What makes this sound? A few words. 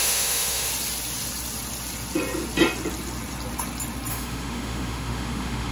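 sizzling oil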